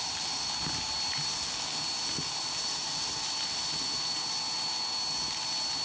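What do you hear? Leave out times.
Vacuum cleaner running with a steady high whine, sucking dirt and debris off carpet through its hose tool, with small crackles and ticks as bits go up the hose.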